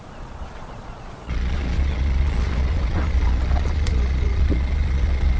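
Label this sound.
car engine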